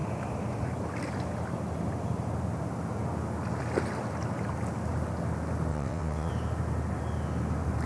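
Tiger swimming through a pond: water sloshing around it, with a few brief splashes, over a steady low rumble.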